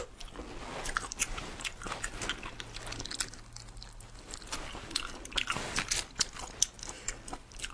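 Close-up eating of spicy cooked sea snails: sucking the meat out of the shells and chewing, with many small, irregular clicks and crackles.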